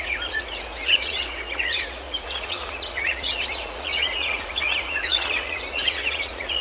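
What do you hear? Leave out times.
A dense chorus of many small songbirds chirping and singing at once, a continuous stream of quick high chirps, over a steady low hum.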